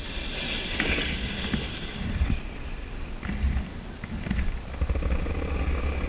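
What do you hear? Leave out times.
Sled sliding down a packed-snow slope.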